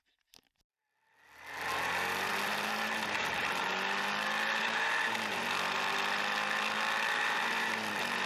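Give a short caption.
Moto Guzzi Griso 8V's transverse V-twin idling, with a 3 kΩ thermistor added to the intake air temperature sensor circuit.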